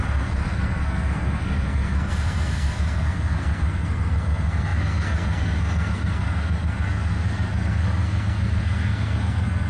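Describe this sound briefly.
BNSF diesel locomotives passing under power.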